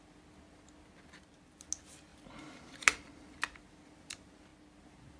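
A few small, sharp clicks and taps from an iPhone 7 Plus display being closed onto the phone's frame and pressed into place by hand. The loudest click comes a little past the middle, and a few lighter ones follow.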